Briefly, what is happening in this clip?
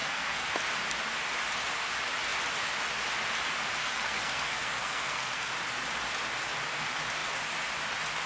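HO scale model coal train running on a DC layout: a steady hiss of the models' wheels and motors rolling along the track.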